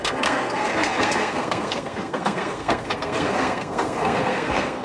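Steady rushing noise with many irregular clicks and rattles, from a sailing yacht under way: water, wind and deck gear.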